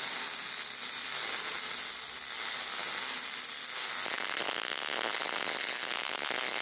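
Short-circuit MIG welding arc sizzling as a fillet weld is run on quarter-inch steel plate with .030-inch ER70S-6 wire at 19 volts. About four seconds in, the sound changes suddenly to a closer, crisper crackle of rapid fine clicks.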